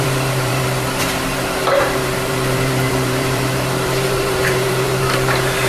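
Laguna wood lathe running with no tool on the wood: a steady motor hum as the spindle turns the small maple workpiece, with one faint tick about two seconds in.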